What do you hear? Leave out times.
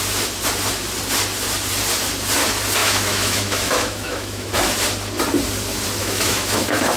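Plastic bin bags rustling and crinkling as they are handled and lifted.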